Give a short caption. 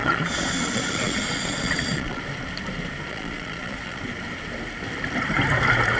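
Scuba diver breathing through a regulator underwater.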